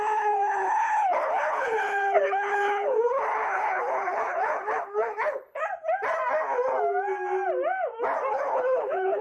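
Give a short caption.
Two huskies howling together in long, wavering, overlapping phrases, one voice high and one lower, with brief breaks between phrases.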